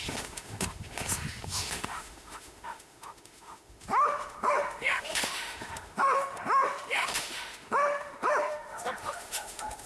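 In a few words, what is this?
dog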